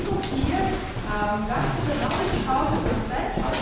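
A group walking on a hard floor: many overlapping footsteps with heel clicks, and several people talking among themselves.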